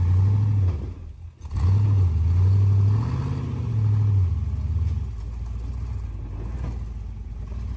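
Off-road rig's engine revving loudly. It drops off briefly about a second in, revs up again with a slight rise in pitch, then eases to a lower, steadier run about halfway through.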